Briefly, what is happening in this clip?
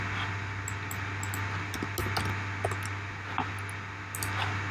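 Scattered clicks of a computer mouse and keyboard.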